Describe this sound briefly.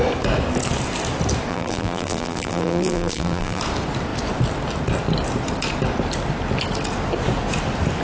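Close-miked eating of crispy fried chicken.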